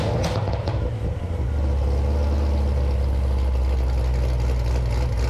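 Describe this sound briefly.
Supercharged 6.2-litre LT4 V8 of a 2016 Corvette Z06, built by LMR to stage 2 with an upgraded cam, ported blower and long-tube headers. It fires up and settles into a steady deep idle through the exhaust.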